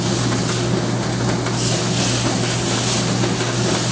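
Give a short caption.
Carter Day sizer tester running with a steady motor hum and the hiss of a grain sample tumbling in its rotating slotted drum.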